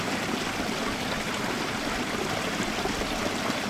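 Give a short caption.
Ocean waves washing.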